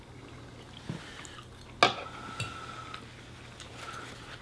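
Metal forks tapping and scraping on plates while eating, with one sharper clink about two seconds in that rings briefly.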